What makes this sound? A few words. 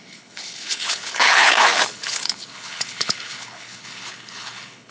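zipper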